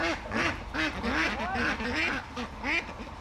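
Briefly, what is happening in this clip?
Domestic ducks quacking, many short calls in quick runs.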